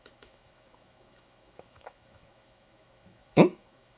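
A few faint computer-mouse clicks, then a single short, loud vocal sound like a hiccup or a clipped 'hm' near the end.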